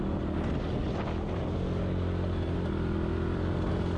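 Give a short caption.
ATV engine running steadily while riding, its pitch drifting up and down a little.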